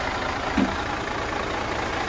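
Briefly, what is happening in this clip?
Diesel engine of a Mercedes-Benz Actros concrete pump truck running steadily.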